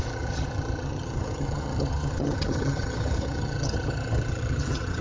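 Two dull knocks about halfway through, from handling on the wooden workbench, over a steady low rumble and a faint steady high whine.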